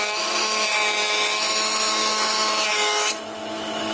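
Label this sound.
woodworking machine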